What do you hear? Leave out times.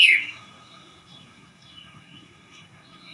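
Oriental magpie-robin singing.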